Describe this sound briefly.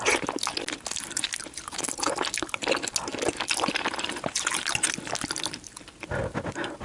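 Close-miked chewing of a mouthful of chili cheese fries, with many quick wet clicks of the lips and mouth.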